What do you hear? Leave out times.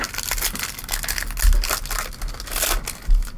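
Foil wrapper of a Topps baseball card pack being torn open and crinkled.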